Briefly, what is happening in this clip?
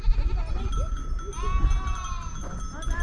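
Goats bleating.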